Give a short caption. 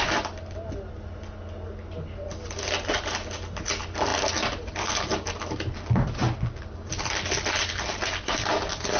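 Paper trading cards rustling and sliding as a stack is flipped through by hand, in repeated bursts with a few sharp taps along the way.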